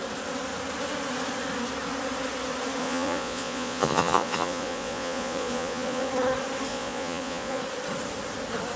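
Honeybees buzzing around an opened top-bar hive, a steady hum from many bees at once. A short clatter of light knocks comes about four seconds in.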